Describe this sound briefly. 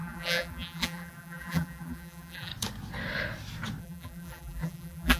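A few faint, scattered clicks and taps, the first from laptop keys being pressed, with some soft breaths over quiet room tone.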